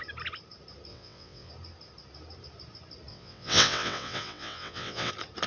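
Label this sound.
bird trap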